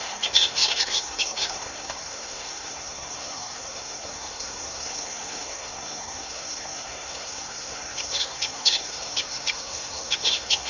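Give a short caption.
Steady high drone of insects in a wetland.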